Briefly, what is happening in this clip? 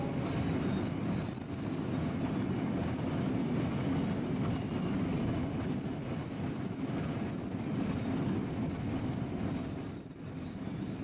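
KAI CC206 diesel-electric locomotive approaching, its engine rumble growing steadily louder.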